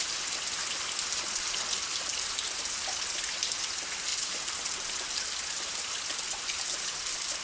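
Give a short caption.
Steady rain falling: an even hiss dotted with the ticks of individual drops, holding level throughout.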